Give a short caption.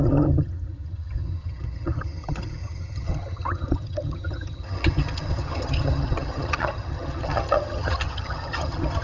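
Underwater sound from a diving camera in shallow breaking surf.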